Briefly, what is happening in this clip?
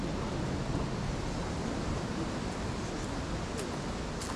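Steady wind rushing over an action camera's microphone.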